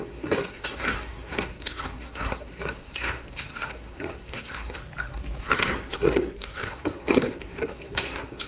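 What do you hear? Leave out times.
Hard clear ice being bitten and chewed, a dense run of sharp cracks and crunches that comes in several louder bouts.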